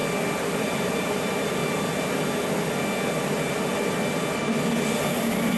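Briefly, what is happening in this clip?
CNC router's Z-axis touch-off routine over a steady mechanical hum.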